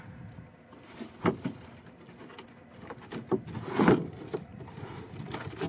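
Handling noise from a net-covered plastic fish crate on the floor of a boat: rustling as a rubber strap is pulled off, and a few knocks against the crate and hull, the loudest about one and a half seconds in and about four seconds in.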